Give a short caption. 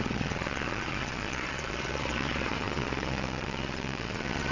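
Mil Mi-24V/35 helicopter running on the ground with its twin turboshaft engines and rotor: a loud, steady noise with a thin, high whine held throughout.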